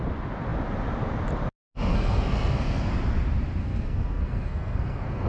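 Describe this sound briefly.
Wind buffeting the microphone over the steady rush of heavy surf on a rocky coast.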